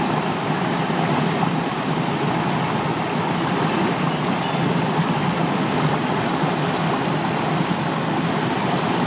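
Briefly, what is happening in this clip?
Stream water spilling over a small rocky cascade into a pool, a steady rushing and splashing.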